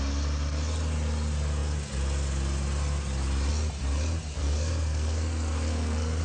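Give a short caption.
Unimog truck engine running under load at low revs as it drives through mud and climbs a steep dirt bank.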